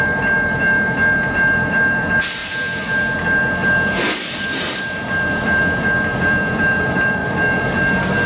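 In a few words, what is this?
diesel locomotive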